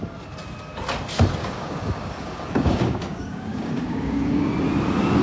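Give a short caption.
Automated side-loader garbage truck working a row of carts: the engine revs up and falls back several times to drive the hydraulic arm, with sharp bangs of carts being handled and dumped, and hisses of the air brakes.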